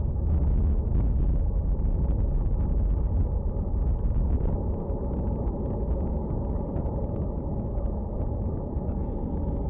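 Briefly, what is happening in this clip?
Wind buffeting the microphone of a bike-mounted camera on a moving road bike, mixed with the rolling noise of tyres on wet tarmac.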